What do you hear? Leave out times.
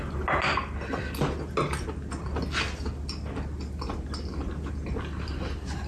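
Chopsticks clicking and scraping against ceramic bowls and plates, with quiet chewing in between.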